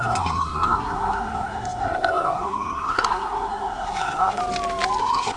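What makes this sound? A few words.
police siren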